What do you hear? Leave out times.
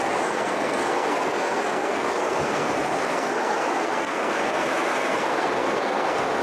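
Shallow mountain river rushing steadily over a riffle of stones: a continuous, even roar of flowing water.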